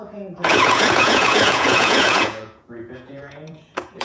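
Small plastic sewing machine running in one burst of about two seconds, a rapid run of ticks, starting just under a second in and stopping abruptly.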